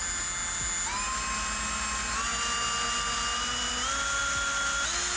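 Makita RP2300-series plunge router motor running with a steady high whine that steps up in pitch about five times, jumping to each new speed rather than gliding, as its speed is turned up.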